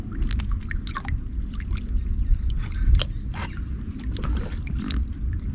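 A hooked carp splashing and thrashing at the water's surface on the line: a run of irregular short splashes and slaps. Underneath is a steady low rumble of wind buffeting the microphone.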